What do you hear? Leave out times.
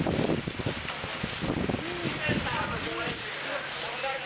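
Fire hose jet spraying water onto smouldering debris: a steady, loud hiss.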